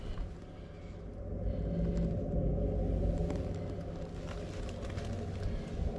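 A steady low rumble, louder from about one and a half seconds in, with a few faint clicks.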